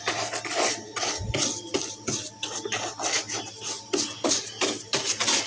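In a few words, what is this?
paintbrush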